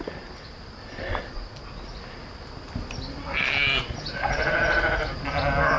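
Sheep and lambs bleating: several wavering calls overlap one another, starting about three and a half seconds in.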